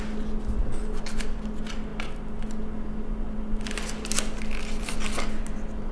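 Light rustling and small clicks of something being handled in the hands, busiest about three and a half to five and a half seconds in, over a steady low hum.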